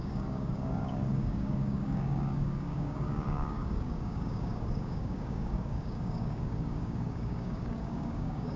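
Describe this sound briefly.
Insect trilling.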